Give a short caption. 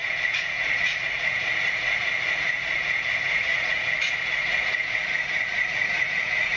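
Sound-equipped HO-scale model diesel locomotives running, their onboard decoders (Tsunami sound) playing diesel engine sound through small speakers.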